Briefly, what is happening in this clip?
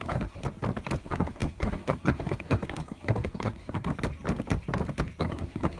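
A Norwegian Forest Cat kitten batting at clear plastic wrap stretched over a hole in a cardboard box. The sound is a fast, irregular run of soft taps and thuds from its paws against the film, with a couple of short pauses.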